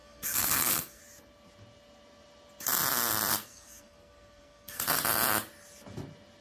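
MIG welding arc striking three short tack welds on thin-wall mild steel square tubing, each a crackling burst of about half a second, a second or two apart, with a faint brief fourth near the end.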